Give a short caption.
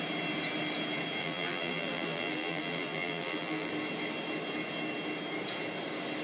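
Container freight train rolling past as it slows to stop.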